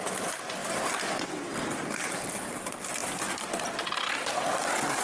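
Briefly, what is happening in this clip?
Skateboard wheels rolling loudly over concrete and paving slabs, broken by the sharp clacks of tail pops and board landings.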